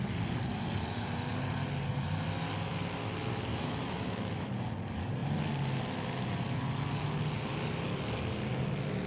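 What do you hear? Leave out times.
Demolition derby car's bone-stock V8 engine running, revving up and down several times, with other derby cars' engines running around it.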